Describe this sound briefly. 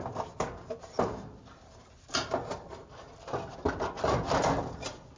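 Plastic dryer blower housing being worked loose and pulled out of the dryer cabinet.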